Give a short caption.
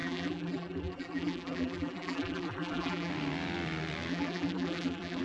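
Motocross bikes racing on the dirt track, their engines revving up and down as the riders accelerate, shift and back off.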